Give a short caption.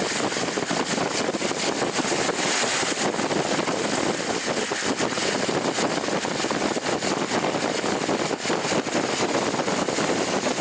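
Strong wind rushing across the microphone: a loud, steady wash of noise.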